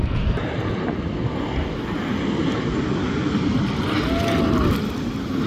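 Jet airliner flying low overhead, its engines making a steady rumble that swells midway as it comes closer.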